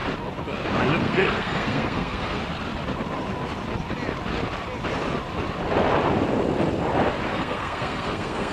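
Wind noise on the microphone and road noise from a bicycle being ridden, with indistinct voices of people along the street.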